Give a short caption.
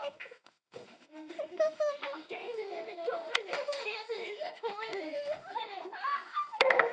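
Children's voices chattering excitedly and giggling.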